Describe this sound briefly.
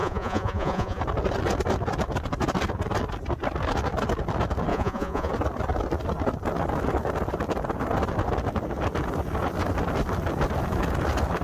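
Yamaha 50 hp outboard motor running steadily at speed, driving a small speedboat, with wind noise buffeting the microphone.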